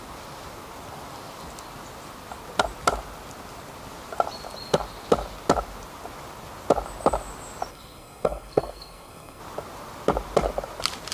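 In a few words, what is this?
chopping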